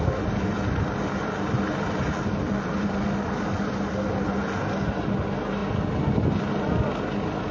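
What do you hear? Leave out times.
Helicopter hovering, its rotor and engine noise steady throughout, with wind buffeting the microphone.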